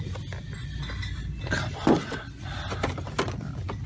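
Boxed action-figure packages being handled and shifted on a store shelf peg, with one sharp knock about two seconds in and a few lighter taps after it, over a steady low background hum.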